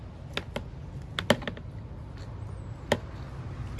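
Scattered sharp plastic clicks, about six at uneven intervals, as thin black drip-irrigation tubing is pushed and worked by hand onto a plastic T-connector.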